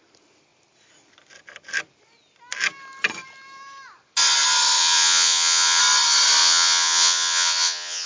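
Handheld cordless circular saw: the motor briefly spins up with a whine and winds off, then cuts a trim board for about three and a half seconds before spinning down. A few knocks of the board being handled come just before.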